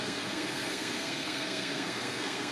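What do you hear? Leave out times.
Medevac helicopter (Ornge Leonardo AW139) running steadily, its turbine engines and rotor giving a dense even rush of noise with a thin steady high whine on top.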